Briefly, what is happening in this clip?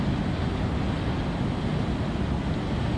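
Steady in-cab running noise of a DAF XG+ truck cruising: engine hum mixed with tyre and road rumble.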